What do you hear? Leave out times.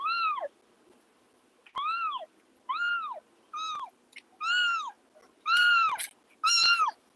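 Young kittens meowing repeatedly.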